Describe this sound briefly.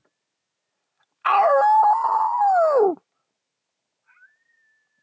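Coyote howls.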